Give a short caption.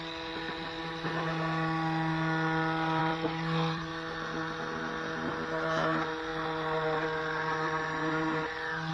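Draper Storm Force belt and disc sander running while plywood is sanded on it, the rasp of the wood changing as the piece is worked.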